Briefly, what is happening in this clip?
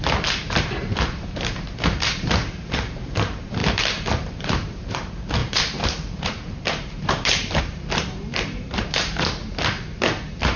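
Saman dancers' body percussion: a kneeling line of dancers clapping in unison in a steady rhythm of sharp claps.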